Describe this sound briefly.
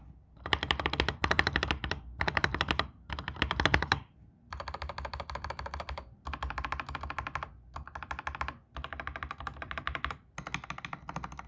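Typing on an Akko 3098B mechanical keyboard with ASA-profile keycaps.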